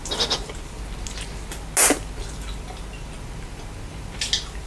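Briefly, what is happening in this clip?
Mouth chewing a wad of Hubba Bubba bubble gum.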